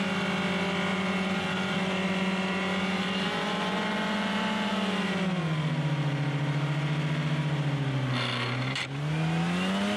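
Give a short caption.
Ford Fiesta's petrol engine held at full throttle in fourth gear, revving close to the red line as it spins the wheel-less front brake disc.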